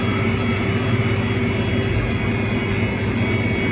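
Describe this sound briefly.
Steady mechanical hum and hiss from workshop machinery.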